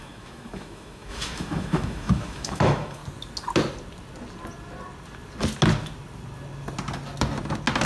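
Knocks and thumps against a clear plastic storage box holding a crocodile monitor: several light taps, with three louder thumps a second or two apart in the middle.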